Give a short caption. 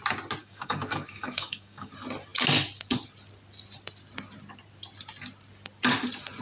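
Irregular clicks, taps and rattles of hands pulling a power cable and wires loose inside a stripped disc player's metal chassis.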